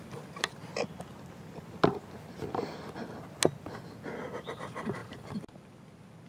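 Close handling noise from a handheld camera being moved in a treestand: a handful of sharp clicks and knocks, the loudest about two and three and a half seconds in, with a man's breathing close to the microphone in between.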